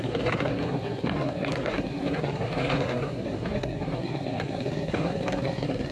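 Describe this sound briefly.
Motorcycle engine running steadily at road speed, heard from the rider's seat behind the windshield, with rushing wind noise over it.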